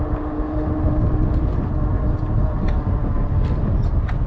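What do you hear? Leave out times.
Wind rushing over the microphone of a moving bike.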